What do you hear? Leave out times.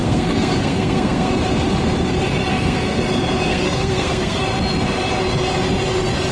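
Freight train of autorack cars rolling past at speed: a continuous steel-wheel-on-rail rumble with steady high tones running through it.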